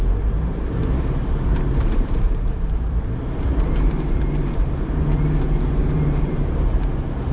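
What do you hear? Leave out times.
Inside a moving car: a steady low rumble of engine and tyre road noise as the car drives along city streets.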